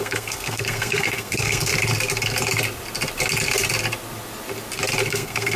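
Typing on a computer keyboard: uneven runs of quick keystrokes with short pauses between them.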